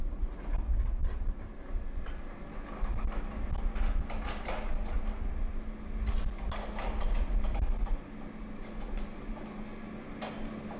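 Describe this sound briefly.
Tigercat 234 knuckle-boom log loader at work.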